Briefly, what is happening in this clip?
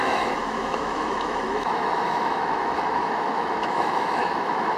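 Steady, even running noise of idling truck engines.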